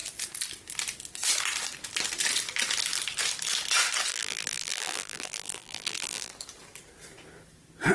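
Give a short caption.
A baseball card pack's wrapper being crinkled and torn open by hand.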